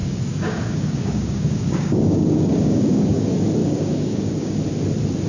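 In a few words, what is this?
rumble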